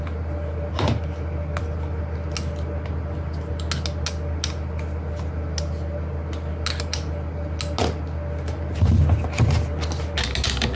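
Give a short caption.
Scattered light clicks and metallic taps of hand tools and parts during assembly of a chainsaw attachment on an angle grinder: a screwdriver turning the chain-tension screw and a socket wrench tightening the bar nuts.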